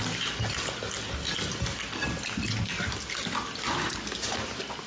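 Eating rice and curry by hand: wet squishing of rice and curry mixed by fingers in ceramic plates, with many small irregular clicks and mouth smacks.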